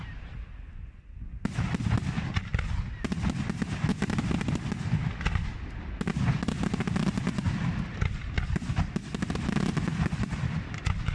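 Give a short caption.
Aerial fireworks display.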